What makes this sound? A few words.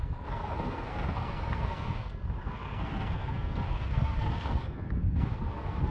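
skis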